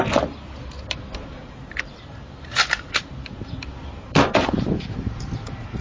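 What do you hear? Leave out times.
Handling noise from a phone being moved about.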